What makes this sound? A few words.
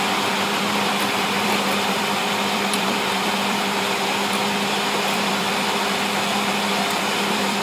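machinery hum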